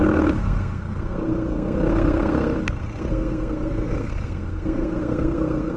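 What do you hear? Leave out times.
2005 Honda 400EX ATV's single-cylinder four-stroke engine running under way on a dirt trail.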